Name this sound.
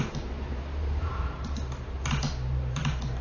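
computer keyboard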